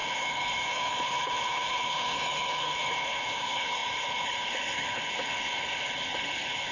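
Steady whir of a Puhui T862++ infrared BGA rework station running while it heats a GPU chip, with a thin steady whine over the hiss. There are a few faint clicks, the clearest about a second in.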